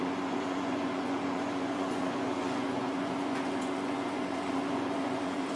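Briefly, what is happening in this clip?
Steady mechanical room hum with one steady low tone running through it.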